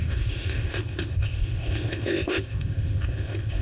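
Metal ladle knocking and scraping against a steel wok a handful of times, over a light hiss and a steady low rumble.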